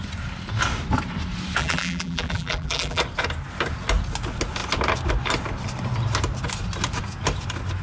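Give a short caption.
Irregular metal clicks, taps and knocks as a shift-linkage mounting plate and its bolts are worked into place by hand on the underside of a car, with scraping and handling noise between them.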